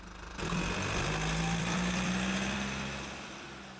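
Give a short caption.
Car engine revving in two swells.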